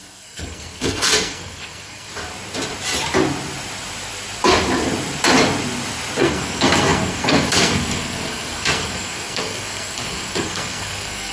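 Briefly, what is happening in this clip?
Sheet-metal panel and steel-tube frame clanking and tapping as the panel is handled and fitted into place.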